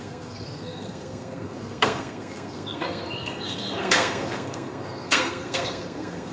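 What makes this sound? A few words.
knocks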